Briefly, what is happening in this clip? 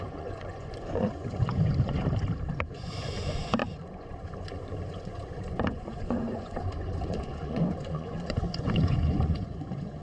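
A scuba diver breathing through a regulator underwater.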